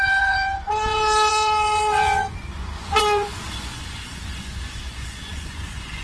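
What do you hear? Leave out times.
TGV high-speed train sounding its horn in three blasts.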